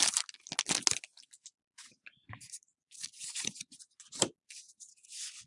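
Foil trading-card booster-pack wrapper crinkling and tearing as it is pulled open, loudest in the first second. Then quieter, scattered rustles and soft snaps of the cards being handled and fanned.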